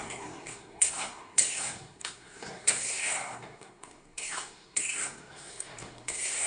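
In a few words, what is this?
spatula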